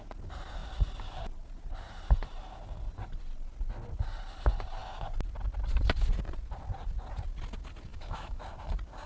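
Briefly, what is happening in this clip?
Black felt-tip marker drawing on paper: scratchy strokes that come and go in short runs with brief pauses between them, and a few light knocks against the desk.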